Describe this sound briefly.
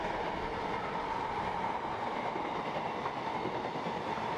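Container wagons of a long intermodal freight train running past at speed: a steady noise of wagon wheels on the rails.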